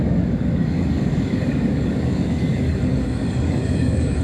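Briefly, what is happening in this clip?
Intermodal freight train's cars rolling past, steel wheels running on the rails in a steady rumble.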